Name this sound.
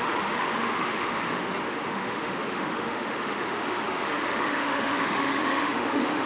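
bicycle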